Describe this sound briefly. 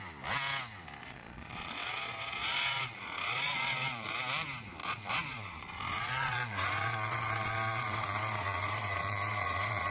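Taylor 35cc reed-valve two-stroke engine in an RC car, blipped up and down in pitch several times with a few sharp pops.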